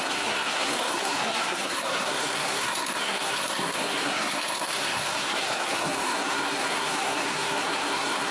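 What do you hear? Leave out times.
Ride-on miniature railway train running steadily along the track: wheels rolling on the rails along with the locomotive's running noise.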